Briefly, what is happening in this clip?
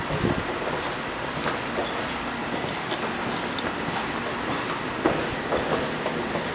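Steady faint outdoor background noise with a low hum, broken by a few scattered sharp clicks and knocks.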